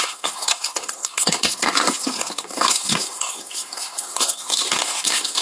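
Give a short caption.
A ladle and chopsticks clinking and scraping against a pan and a ceramic plate as saucy pasta is dished up.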